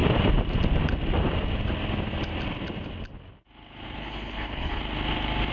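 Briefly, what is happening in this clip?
Home-made mud-motor outboard engine running steadily, pushing a boat.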